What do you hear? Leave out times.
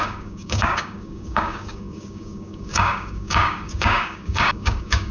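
Chef's knife chopping garlic on a bamboo cutting board.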